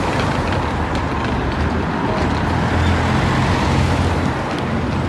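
Road traffic: cars driving past on a city street, with a steady low engine hum that swells and eases as they go by.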